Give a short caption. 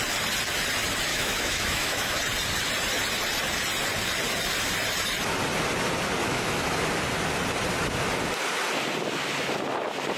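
Steady storm noise of wind, rain and rushing water.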